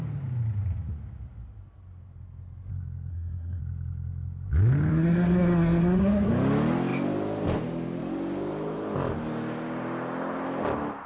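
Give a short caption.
Audi RS6's twin-turbo V8 through a valved catback exhaust with a catless downpipe, revved while parked. It idles.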